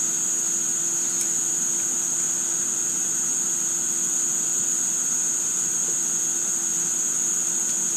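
Steady electrical hum with a constant high-pitched whine, unchanging throughout, and one faint tick a little under one and a half seconds in.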